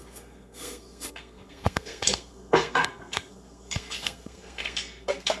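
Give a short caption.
Melamine-faced particleboard panels of a flat-pack cabinet knocking, scraping and clicking as they are handled and fitted together by hand.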